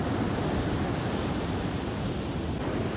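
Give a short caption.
Ocean surf breaking and washing up on a sandy beach: a steady rush of waves that changes abruptly several times between shots.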